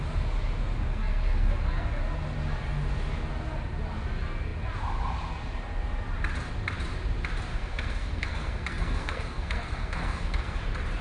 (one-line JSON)
{"title": "扶輪公園, Hualien City - in the Park", "date": "2014-02-24 11:31:00", "description": "in the Park, Traffic Sound, Environmental sounds, Construction Sound\nPlease turn up the volume\nBinaural recordings, Zoom H4n+ Soundman OKM II", "latitude": "23.99", "longitude": "121.60", "timezone": "Asia/Taipei"}